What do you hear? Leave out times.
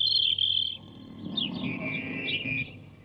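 Crickets chirping.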